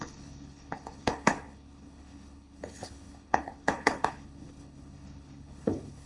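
A spoon clicking and tapping in small clusters of sharp knocks as heaped spoonfuls of gram flour (besan) are scooped and tipped into a glass bowl, over a faint steady low hum.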